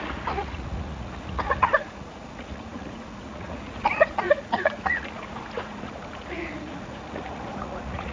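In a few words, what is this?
water splash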